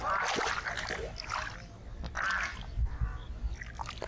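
Shallow muddy water splashing and sloshing as feet wade through it, in irregular bursts that are busiest in the first second and again about halfway through.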